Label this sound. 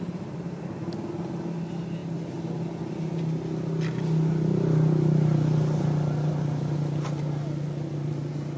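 vehicle engine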